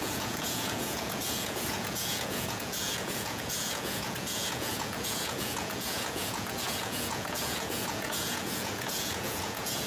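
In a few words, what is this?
laminating machine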